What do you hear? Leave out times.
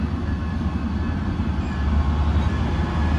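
COASTER bilevel commuter coaches rumbling past a grade crossing.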